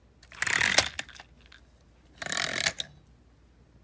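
Two short bursts of rustling, scraping noise, each under a second long, from toy trains and a fabric blanket being handled.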